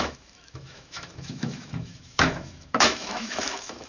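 Household clutter being handled and moved: a sharp knock about two seconds in, then a brief burst of rustling.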